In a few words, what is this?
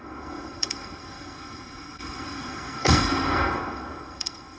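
rifle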